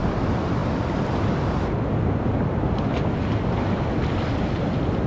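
Steady rush of the Murti, a rocky mountain river, running fast over stones.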